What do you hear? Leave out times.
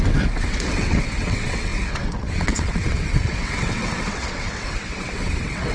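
Mountain bike rolling fast down a dirt singletrack: a steady rumble of tyres on the dirt and wind on the microphone, with scattered clicks and rattles from the bike over roots and bumps.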